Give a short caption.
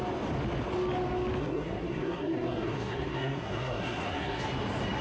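Volk's Electric Railway car running along its narrow-gauge track, heard from inside the car: a steady rumble of wheels on rail.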